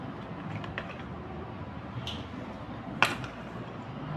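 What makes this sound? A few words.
slate pencil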